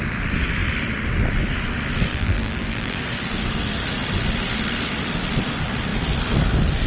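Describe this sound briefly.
Paramotor engine and propeller running steadily, with a loud rumble and a higher whine over it.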